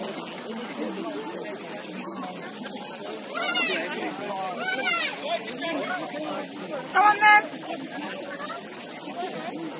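Distant voices of players and spectators calling out across a rugby pitch, with a few high-pitched shouts and two short, loud calls near the end.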